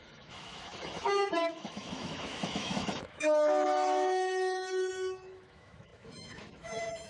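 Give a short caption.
Electrostar electric multiple-unit trains sounding two-tone horns.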